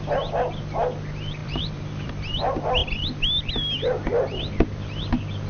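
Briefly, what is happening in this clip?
Small birds chirping over and over in quick upward notes, with a dog barking now and then in short bursts.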